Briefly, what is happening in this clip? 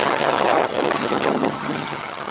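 Tractor-trailer livestock truck hauling pigs comes up close and passes.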